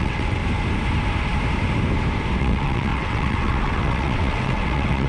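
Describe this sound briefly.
Steady wind and road rumble of a road bike descending at speed, a loud, unbroken noise heavy in the low end.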